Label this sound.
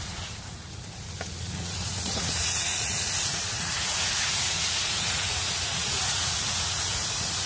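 frying food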